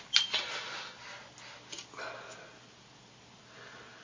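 Hand handling of metal tooling on a milling machine table: a sharp metallic clink with a short ring about half a second in, a few lighter clicks, and brief rubbing and shuffling as a dial test indicator is moved into position against the pin.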